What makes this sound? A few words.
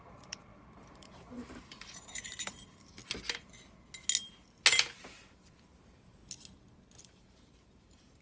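fishing reel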